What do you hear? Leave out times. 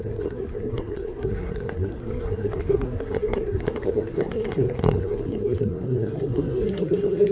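Underwater ambience heard through the water: a muffled, rumbling wash with a steady low hum and scattered sharp clicks and crackles.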